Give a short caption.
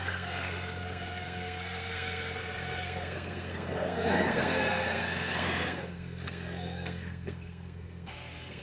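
Traxxas X-Maxx electric RC monster truck driving, its motor whine rising and falling in pitch as it speeds up and slows.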